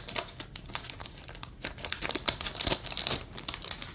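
Crimped foil wrapper of a Topps baseball card pack crinkling and tearing as it is pulled open by hand, in irregular crackles that are loudest at the start and die away near the end.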